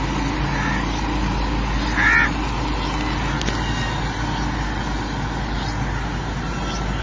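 Steady street background noise with a low hum, and one short, loud call about one and a half seconds in.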